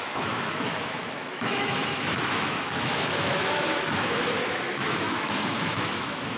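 A basketball bouncing and being dribbled on a hardwood gym floor, a series of short thuds ringing in the large hall.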